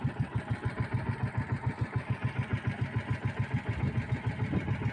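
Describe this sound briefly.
Outrigger banca's engine running steadily at low throttle: an even, rapid chugging pulse that neither speeds up nor slows down.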